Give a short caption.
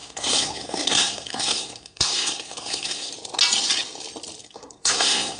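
A stainless steel ladle stirring chestnuts and coarse salt in a nonstick pan.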